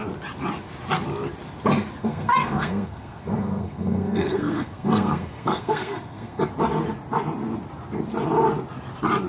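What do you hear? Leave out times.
Dogs growling continuously as they play-fight, a husky-type dog and two small dogs wrestling and mouthing at each other.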